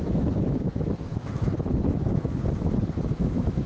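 Wind buffeting the camera's microphone outdoors: a loud, uneven low rumble.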